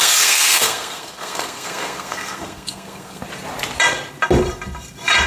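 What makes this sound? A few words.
bed frame parts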